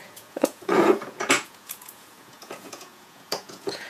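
Small scattered clicks and taps of a rubber loom band being stretched and hooked over the clear plastic pegs of a band loom.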